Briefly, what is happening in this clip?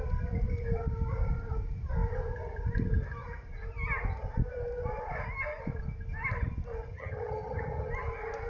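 A pack of hunting hounds baying together in chorus, many voices overlapping without a break.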